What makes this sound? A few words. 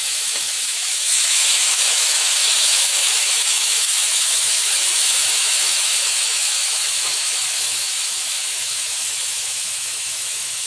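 frying food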